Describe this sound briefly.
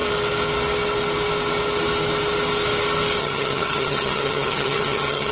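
Laser engraving machine running steadily while it engraves a 3D relief into a metal plate: an even, airy whir with a constant mid-pitched hum.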